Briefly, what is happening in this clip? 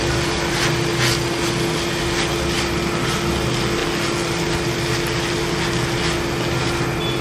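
Wooden spatula stirring and scraping sautéed drumstick leaves, onion and coconut around a metal kadai.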